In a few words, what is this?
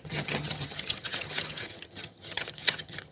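utensil scraping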